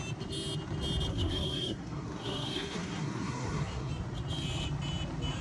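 Several small motorcycles running alongside at low speed, their engines making a dense, steady rumble. Short high-pitched beeps cut in and out several times.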